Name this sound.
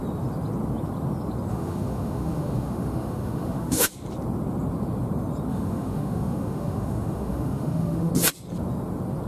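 air rifle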